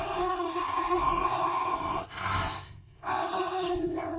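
A dog howling in two long, steady notes, its muzzle held and squeezed in a person's hand, with a short breathy rush between the notes.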